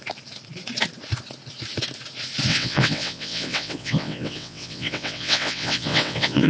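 Close-up eating noises: a bite into a soft bread-roll sandwich and chewing, with small wet mouth clicks and crackles. Paper napkin rustles near the end, and a low thump near the end is the loudest sound.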